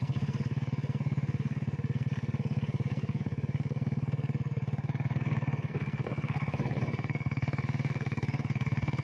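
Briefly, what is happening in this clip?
Small motorcycle engine running at a steady, even speed while being ridden.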